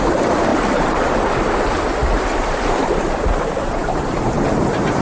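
Small waves lapping and washing over a pebble and cobble beach, a steady grainy watery wash with a couple of soft low bumps partway through.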